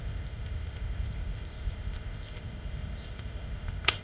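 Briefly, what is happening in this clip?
Irregular small clicks and ticks of a Torx T5 precision screwdriver turning screws into a laptop's metal bottom cover, with light knocks from hands handling the case, over a steady low hum.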